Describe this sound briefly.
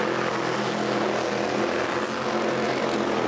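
Drag car's engine running loud and steady.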